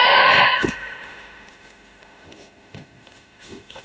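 A loud martial-arts shout (kiai) from a boy, about a second long and falling in pitch, right at the start. It is followed by a few faint taps on the mats.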